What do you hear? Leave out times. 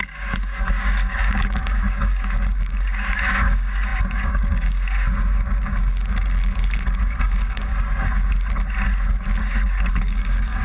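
Mountain bike riding down a rough forest trail, heard through a camera mounted on the bike.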